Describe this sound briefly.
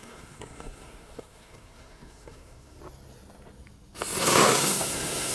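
A fuse sputtering faintly.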